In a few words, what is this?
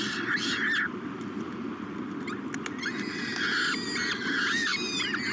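falcon chick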